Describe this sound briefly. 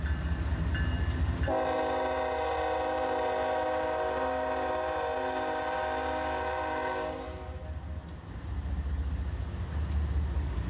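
Freight train passing behind BNSF diesel locomotives, engines rumbling steadily, as the lead locomotive's multi-chime air horn sounds three blasts.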